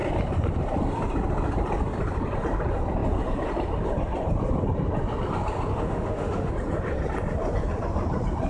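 Freight train of loaded flatcars and container cars rolling past: a steady rumble of wheels on rail, mixed with wind on the microphone. A few handling knocks near the end.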